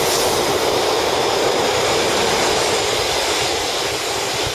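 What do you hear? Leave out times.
A Eurofighter Typhoon's twin EJ200 turbofan engines running at taxi power: a loud, steady rushing jet noise with a strong hiss.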